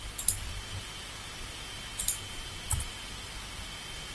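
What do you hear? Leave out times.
A few faint, scattered computer mouse clicks as points are placed in a 3D modelling program, over a faint steady high-pitched tone.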